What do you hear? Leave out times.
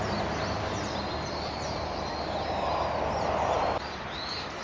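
Outdoor ambience.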